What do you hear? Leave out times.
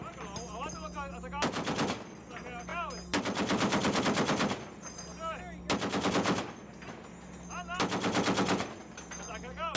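Browning M2 .50 caliber heavy machine gun firing.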